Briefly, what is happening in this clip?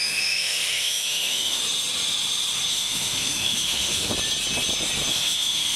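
AgustaWestland AW119 Koala's single turboshaft engine spooling up during start-up.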